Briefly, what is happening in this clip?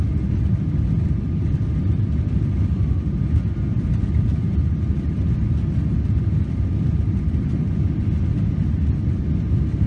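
Jet airliner cabin noise in flight: a deep, steady rumble of the engines and rushing air.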